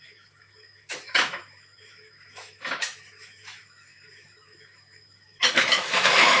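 Kitchen knife clicking and tapping against a cutting board and plate in a few sharp knocks, then a louder noisy sound lasting about a second near the end.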